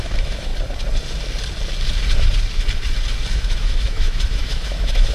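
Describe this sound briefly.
Dog sled running fast over snow: a steady hiss of the runners on the trail, with a low wind rumble on the microphone.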